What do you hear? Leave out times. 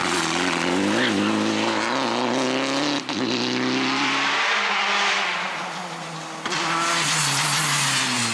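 Rally cars taking a corner one after another, engines revving hard and rising through the gears, with sharp cracks at the shifts. Engine notes ease off for the bend and tyre squeal comes in.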